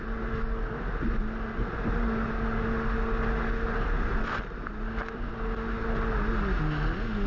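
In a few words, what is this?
jet ski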